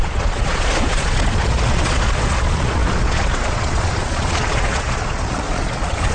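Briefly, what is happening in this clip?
Wind buffeting the microphone in a low, unsteady rumble, over choppy lake waves lapping and splashing against a rocky shore.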